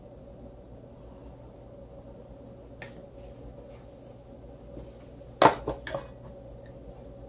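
A metal kitchen knife set down on a marble countertop: two or three sharp clinks about five and a half seconds in, with a faint tick a little earlier, over a faint steady hum.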